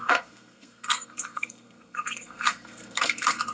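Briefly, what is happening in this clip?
Scattered small clicks, clinks and rattles of a Kobra UV flashlight's plastic and metal parts as they are handled and pushed together, with the head and LED switch block being fitted back into the body.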